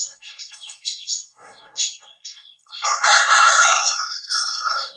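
Baby monkey squeaking in a string of short, high chirps, then letting out a loud, drawn-out distress scream about three seconds in, which breaks off and resumes briefly before stopping, as its bottom is wiped.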